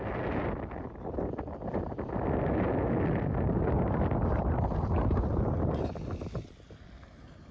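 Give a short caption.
Wind buffeting the microphone of a camera on a moving vehicle.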